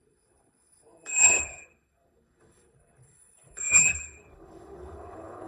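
Electric skateboard's brushless outrunner motors under motor detection by a Flipsky FSESC 6.6 speed controller: two short ringing tones about two and a half seconds apart, then a motor whine rising steadily in pitch and loudness as the motor spins up.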